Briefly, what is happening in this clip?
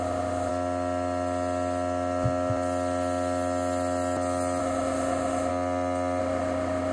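A steady electrical-sounding hum made of many constant tones.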